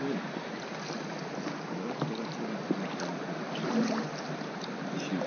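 River water gurgling and lapping around an inflatable rowing boat as it moves along, with two light knocks about two and three seconds in.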